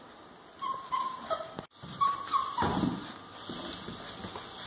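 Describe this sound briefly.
Young Central Asian Shepherd puppy whimpering.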